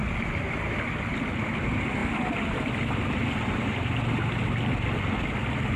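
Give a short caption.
Muddy floodwater running along a street gutter and draining into a curb inlet, a steady rushing and splashing, with wind buffeting the microphone.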